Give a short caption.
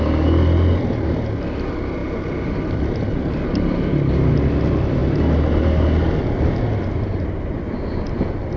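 A motor vehicle's engine running on the move, a low hum that rises and falls throughout.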